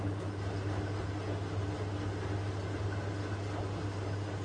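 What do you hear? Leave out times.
Late-1980s Hoover Electron 1100 (A3394) front-loading washing machine running mid-cycle, its drum turning steadily through sudsy water. A steady low hum from the machine with water swishing over it, unbroken throughout.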